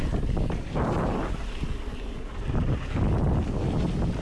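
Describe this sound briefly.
Wind buffeting the microphone and knobby tyres rolling over a dirt trail on a fast mountain-bike descent.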